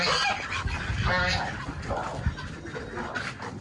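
A domestic duck quacking once, a short call about one and a half seconds in.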